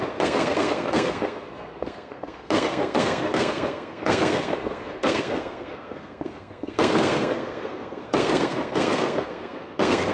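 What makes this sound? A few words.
fireworks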